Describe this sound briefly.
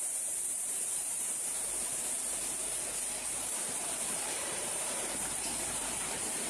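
Floodwater rushing along a street: a steady, unbroken rush of water noise.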